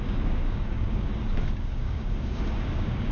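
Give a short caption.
Wind buffeting the microphone of a camera on a moving bicycle, a steady low rumble.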